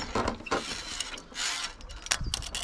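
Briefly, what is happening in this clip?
Metal climbing-course safety gear on steel cable: carabiners and a pulley clicking and rubbing.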